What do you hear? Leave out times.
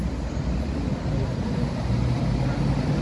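Steady city road traffic noise, a low rumble of car engines and tyres.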